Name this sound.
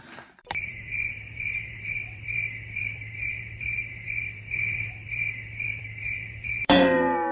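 cricket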